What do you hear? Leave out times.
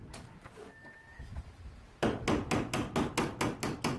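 Hammer nailing a small metal hinge onto a wooden plank shutter: a few blows.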